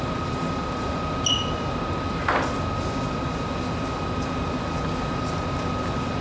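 Steady low rumble with a constant high hum, a brief high squeak about one and a half seconds in and a single sharp tap about two and a half seconds in.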